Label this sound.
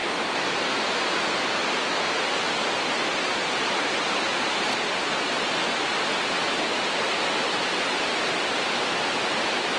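waterfall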